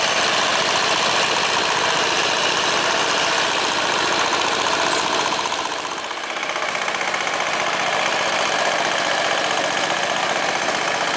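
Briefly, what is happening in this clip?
Single-cylinder diesel engine of a walk-behind two-wheel tractor running steadily under load as its cage wheels work through flooded paddy mud.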